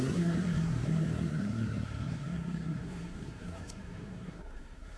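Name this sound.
street traffic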